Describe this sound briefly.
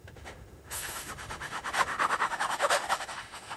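The fine metal tip of a squeeze bottle of liquid glue scratching and rubbing across cardstock as lines of glue are drawn on the back of a paper panel. It comes in several stretches of quick, fine strokes with brief pauses between.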